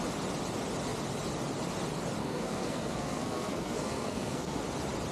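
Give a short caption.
Waterfall pouring down a narrow rock gorge: a steady, unbroken rush of falling water.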